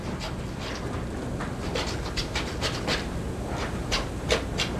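Irregular sharp clicks and rattles of caged animals pacing and shifting on wire-mesh cages, a dozen or so, over a steady hiss.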